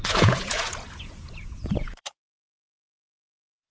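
A channel catfish tossed back into the lake, hitting the water with a splash followed by water sloshing that dies away. The sound cuts off to dead silence a little over two seconds in.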